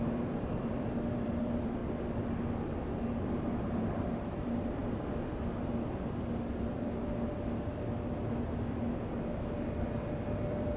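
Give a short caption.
Steady machine drone with a few held hum tones, even in level throughout.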